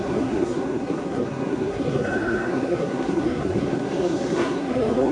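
Steady fan or air-handling noise, with a short high beep about halfway through and a couple of faint ticks.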